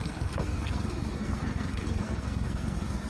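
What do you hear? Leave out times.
Honda four-stroke outboard motor running at low speed as the small rigid inflatable boat pulls away, with the propeller churning the water at the stern.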